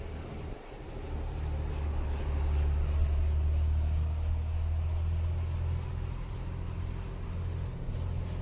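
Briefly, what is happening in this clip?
Truck engine running and road noise heard from inside the cab while driving, as a steady low drone.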